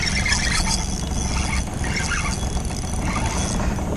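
Spinning reel being cranked to wind line in, its gears whirring and clicking, over a steady low rumble.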